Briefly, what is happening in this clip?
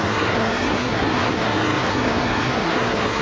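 A freight train of ethanol tank cars rolls past close by, a loud, steady rumble and rattle of wheels on rail.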